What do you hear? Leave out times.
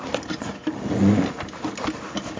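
Hands handling foam and cardboard, with light rustling and a few small knocks as foam rolls are pushed into place around a metal case in a cardboard box.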